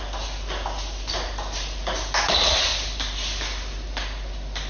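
Table tennis rally: the ball clicking off the wooden DHS Hurricane King III bats and the table at an even pace, about two hits a second. There is one much louder hit about two and a half seconds in, then a few lighter ticks.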